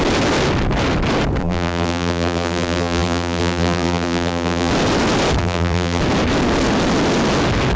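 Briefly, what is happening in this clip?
Steady rush of wind and road noise from a car travelling at highway speed, with wind buffeting the microphone.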